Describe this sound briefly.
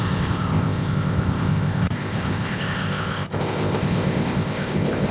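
Maxxi Bimo Xtreme 2.0 combine harvester running under load while harvesting rice: a steady, loud engine and threshing drone.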